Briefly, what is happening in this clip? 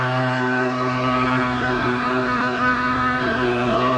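Yamaha TMAX 500 scooter's parallel-twin engine running hard at high revs on a dynamometer, a loud steady note that rises slowly in pitch.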